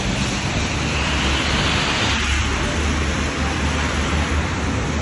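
Steady hiss of wet snow and rain falling, over a steady low rumble, swelling a little about one and a half seconds in.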